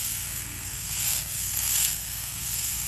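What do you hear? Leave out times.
Dry wheat straw rustling in swells as a cut sheaf is gathered and pressed together by hand, over a steady low drone.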